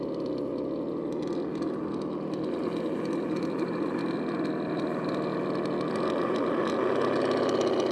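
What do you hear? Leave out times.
RC rock crawler's electric motor and gear drive whining steadily at crawl speed, growing slowly louder as it creeps closer.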